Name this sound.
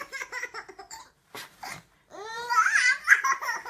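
baby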